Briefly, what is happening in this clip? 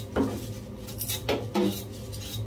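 Small kitchen knife scraping and cutting the skin off a taro root by hand, in irregular scrapes and small knocks, over a steady low hum.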